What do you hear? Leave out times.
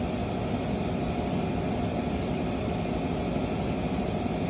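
Steady drone of workshop machinery.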